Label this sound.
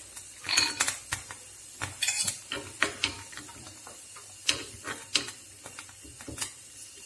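spoon and pan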